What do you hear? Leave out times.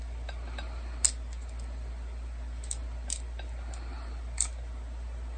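Scattered light clicks and taps of small plastic dolls being picked up and set down on a metal tray.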